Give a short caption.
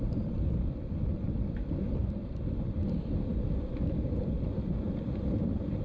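Wind buffeting the microphone of a camera mounted on a mountain bike as it is ridden: a steady low rumble, with occasional clicks and rattles from the bike.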